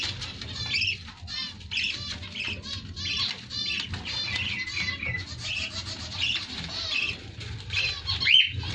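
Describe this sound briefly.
Budgerigar chicks chirping rapidly and almost without pause in high, thin begging calls, with wing flutters.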